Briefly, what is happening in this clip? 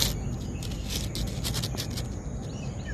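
Light, irregular scratching and rustling as kittens paw and claw at a dry stalk and the wall.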